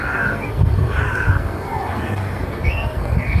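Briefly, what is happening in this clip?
Crows cawing on and off.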